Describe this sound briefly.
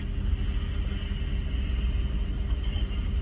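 Steady low rumble and hum inside a car with its engine running.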